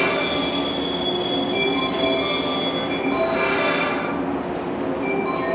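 A stationary electric train's onboard equipment running, a steady hum with short whining tones that shift in pitch. There are two brief hisses, one at the start and one about three and a half seconds in.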